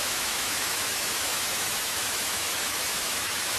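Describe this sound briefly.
Steady rushing hiss of falling water from a large indoor waterfall, even and unbroken.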